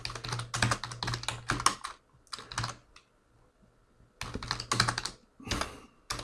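Typing on a computer keyboard: quick runs of key clicks, a pause of over a second near the middle, then a few more short runs.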